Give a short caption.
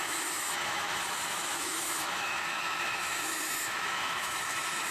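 Wood lathe started up and running, with a hand turning tool cutting into a spinning wooden blank to rough it round: a steady scraping, hissing cut over a constant tone from the machine.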